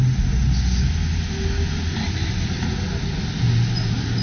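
Cars passing at low speed, a steady low engine hum with tyre noise; a louder hum from another car comes in about three and a half seconds in.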